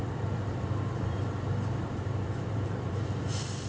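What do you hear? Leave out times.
Two GE diesel-electric locomotives, a CC 203 and a CC 206, running a double-headed passenger train in toward the station, with a steady low engine drone.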